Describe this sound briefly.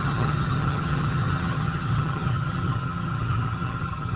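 2014 Honda Valkyrie's flat-six engine pulling away and accelerating through the gears.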